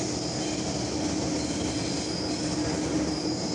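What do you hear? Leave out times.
MTR M-Train electric multiple unit running through a tunnel, heard from inside the carriage: a steady rumble and hum, with high-pitched wheel squeal coming and going.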